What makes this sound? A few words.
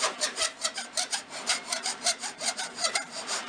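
wood file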